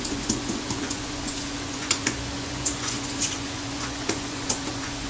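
Jeweller's screwdriver driving tiny screws into a metal camera lens mount, with the parts handled between fingers: faint, irregular light metallic clicks and ticks over a steady low hum.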